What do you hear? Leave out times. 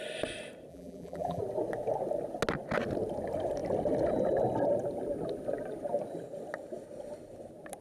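Underwater rushing and gurgling of bubble-laden water in a strong current, swelling and easing in surges, with a few sharp clicks.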